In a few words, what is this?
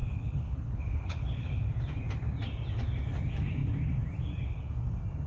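bird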